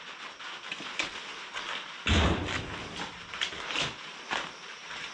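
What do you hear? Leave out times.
Handling noises: scattered light clicks and knocks from snake tongs and a hook, and footsteps.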